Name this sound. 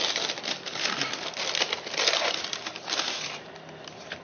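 packaging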